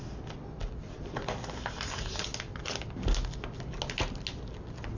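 Cellophane-wrapped trading card packs crinkling faintly as they are handled and moved about, with scattered light clicks and taps.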